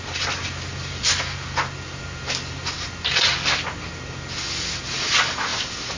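Pages of a book being leafed through: a few soft, brief paper rustles about every two seconds, over a faint steady low hum.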